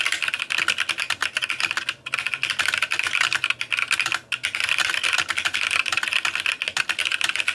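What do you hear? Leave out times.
Fast, continuous typing on a CFTKB Discipline 65% mechanical keyboard fitted with tactile Shaving Cream switches (Razer orange tactile stems in Cream housings) and ePBT keycaps. It is broken by a few short pauses.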